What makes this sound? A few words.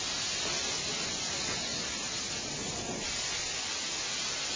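hiss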